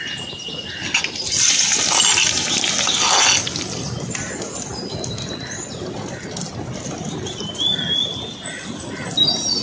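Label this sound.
sizzling oil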